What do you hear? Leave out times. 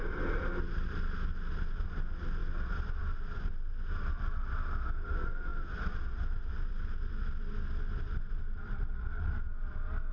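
Renault Megane RS 265 Trophy's 2.0-litre turbocharged four-cylinder driven around a track, heard from a camera mounted on the outside of the car: heavy wind buffeting and road noise over the engine, whose pitch rises and falls with the revs.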